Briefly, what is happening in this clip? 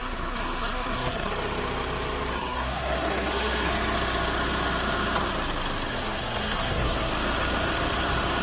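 Proton Inspira (Mitsubishi Lancer 2008) engine idling steadily, its accessory drive belt turning over a new auto-tensioner and idler pulleys. The engine is running fine with the new belt parts in place.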